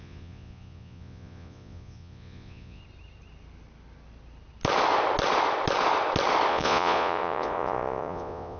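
Five rapid shots from a PSA Dagger Compact 9mm pistol, about half a second apart, starting about four and a half seconds in, each followed by an echo that fades away over about two seconds. A few light clicks come near the end.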